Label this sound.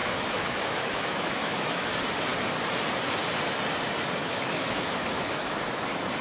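surf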